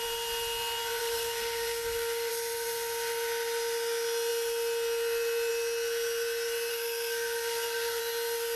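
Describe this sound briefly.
Homemade blower built from an old vacuum cleaner motor running steadily with a constant high whine, air rushing out of its plastic-bottle nozzle.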